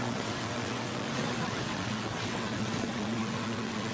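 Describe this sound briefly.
Jet ski engine running steadily at speed, a low drone under heavy rushing wind and water spray on the microphone.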